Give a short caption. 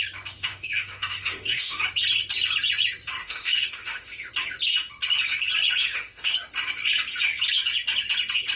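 Several pet budgerigars chirping and chattering without a break: a busy stream of short, high calls overlapping one another.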